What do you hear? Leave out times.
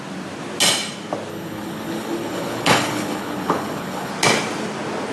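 Cleaver chopping down on a thick round wooden chopping block.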